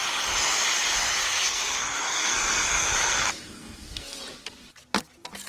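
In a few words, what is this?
spray paint can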